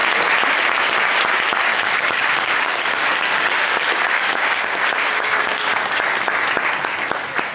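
A large audience applauding: a dense, steady patter of many hands clapping. It eases off slightly near the end and then cuts off abruptly.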